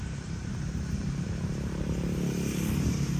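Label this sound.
ambient noise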